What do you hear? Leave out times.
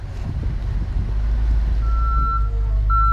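Bucket truck's engine running and growing louder.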